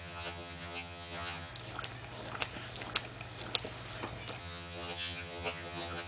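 A dog nibbling and mouthing at another dog's fur close to the microphone: a string of irregular soft clicks and smacks.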